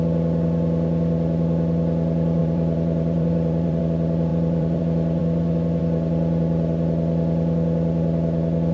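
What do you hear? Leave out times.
Maserati GranTurismo Sport's naturally aspirated 4.7-litre V8 running at a steady, unchanging speed, its exhaust giving a loud, even note with no revving.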